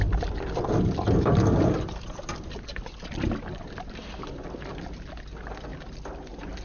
Woodbridge, UK - pigs chewing stones
sows reared outdoors on an industrial scale in bare sandy soil continually, audibly chewing on stones which they drop and play with in their empty metal troughs; abnormal behaviour expressing frustration with nothing to forage, a way of managing stress and coping with a poor diet.
Marantz PMD620
England, United Kingdom, 2 May 2022, 17:28